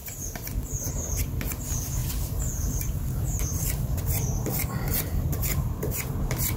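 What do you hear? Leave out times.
Metal putty knife scraping and smoothing wood putty onto a wooden door frame: a run of short, quick scraping strokes, some with a thin squeak, over a low steady rumble.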